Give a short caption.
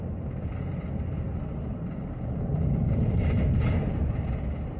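Car driving at low speed, heard from inside the cabin.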